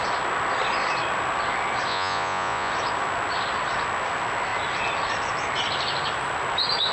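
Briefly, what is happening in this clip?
Small songbirds chirping and singing, many short chirps and trills.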